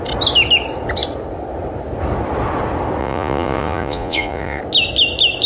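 Birds singing: short downward-slurred whistles near the start and again past the middle, then a quick run of about six repeated falling notes near the end, over a steady low background rush.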